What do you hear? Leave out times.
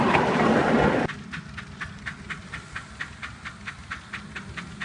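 Miniature steam railway train heard while riding behind the locomotive: loud running and rattling of the cars over the track.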